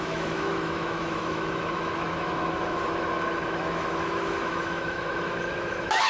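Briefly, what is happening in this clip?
Outboard motor of a small metal work boat running steadily.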